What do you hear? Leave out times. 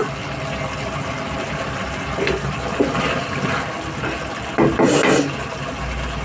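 Food simmering in a steel pan on the stove, a steady sizzle with scattered small pops and clicks.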